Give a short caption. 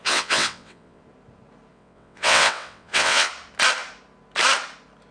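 DeWalt cordless impact driver hammering in about seven short bursts, driving a standard (non-impact) screwdriver bit against the very tight chuck fastener of a Ryobi BD1285R cordless drill until it breaks loose. It doesn't sound too good, and the owner thinks the blows may have damaged the drill's internal parts.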